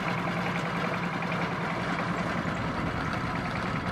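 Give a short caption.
Boat engine on a ferry's deck, running steadily and turning a long-tail propeller shaft, with a fast even chugging pulse.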